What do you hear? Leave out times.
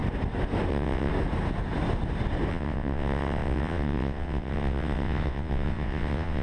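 2008 Kawasaki Ninja 500R's parallel-twin engine running at a steady cruise, heard through loud, steady wind rushing over the microphone of an open-backed camera housing.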